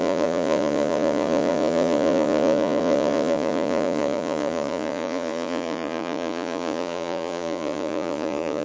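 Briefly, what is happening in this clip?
Red chilli cutting machine running steadily with a dense mechanical hum of several tones while it cuts dried red chillies.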